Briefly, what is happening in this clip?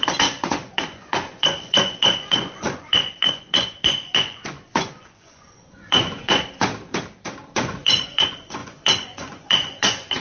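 Stone pestle pounding in a stone mortar, crushing ingredients into a curry paste.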